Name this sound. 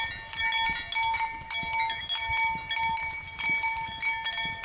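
bell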